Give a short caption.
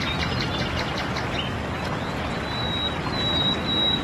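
Several songbirds singing and calling.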